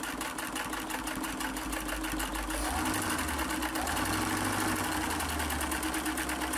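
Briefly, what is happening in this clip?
Vintage Singer 328K sewing machine running steadily, stitching through eight layers of folded muslin.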